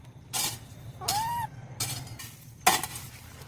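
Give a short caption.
Hoe chopping into the soil while weeding.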